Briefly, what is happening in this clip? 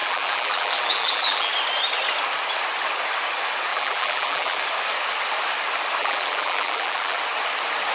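Recorded nature sounds: the steady rush of a flowing stream, with birds chirping and trilling now and then.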